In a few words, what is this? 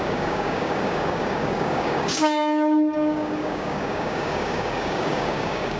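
train horn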